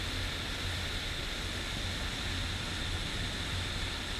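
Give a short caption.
Suzuki Bandit's inline-four running at a steady cruising speed, heard as a constant drone mixed with wind rush on the camera microphone, with no revving or gear changes.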